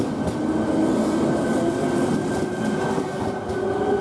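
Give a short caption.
A ČD class 471 CityElefant double-deck electric unit pulling out of the station.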